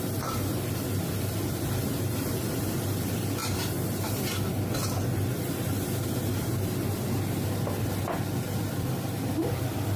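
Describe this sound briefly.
Shell-on shrimp and spring onions stir-frying in a wok: a steady sizzle, with the spatula scraping and knocking irregularly against the wok as the food is tossed.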